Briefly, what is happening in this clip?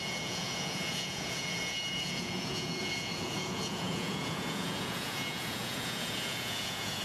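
F/A-18 Hornet twin jet engines running at low power on a carrier flight deck: a loud, steady jet whine with high turbine tones.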